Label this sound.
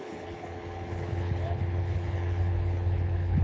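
diesel locomotive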